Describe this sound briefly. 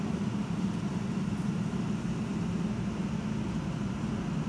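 Heavy construction machinery engine running steadily: an unbroken low drone that neither rises nor falls.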